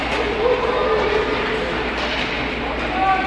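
Ice rink ambience during live hockey play: a steady wash of skates on the ice and arena noise, with indistinct shouts from players and spectators. A held shout starts a little past two and a half seconds in.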